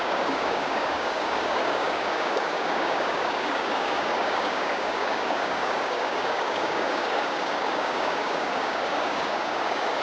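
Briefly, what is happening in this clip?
A broad river flowing fast over a shallow riffle: a steady, even rush of water around a wading angler.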